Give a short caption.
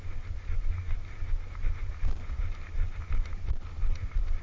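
Wind buffeting and low rumble on a head-mounted camera during a horseback ride, the level rising and falling with the horse's movement. A few sharp knocks stand out.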